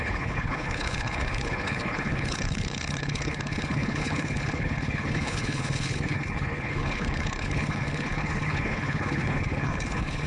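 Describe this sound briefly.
Motorcycle engine running steadily while riding, picked up close to the front wheel, with wind and tyre noise over the microphone.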